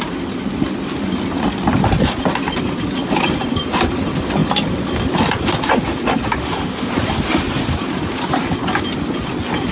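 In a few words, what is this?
handling noise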